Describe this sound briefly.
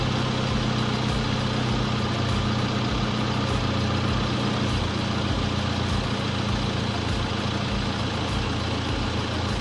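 Proton Waja's Mitsubishi 1.6-litre four-cylinder engine idling fully warm while its idle speed is turned down by adjustment.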